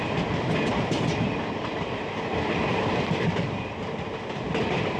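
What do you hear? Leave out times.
Express passenger train running at speed, heard from inside the carriage: a steady rumble and rush of wheels on rails, with wheels clicking over the track at uneven intervals.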